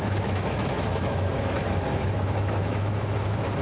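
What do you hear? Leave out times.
Truck engine running steadily with a low hum, mixed with tyre and road noise as the truck drives along.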